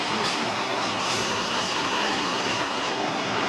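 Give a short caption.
R160 subway train pulling out of an underground station and running past close by: a loud, steady rumble of wheels on rail.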